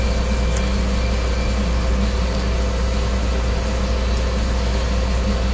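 Steady low background hum with a faint hiss, unchanging throughout.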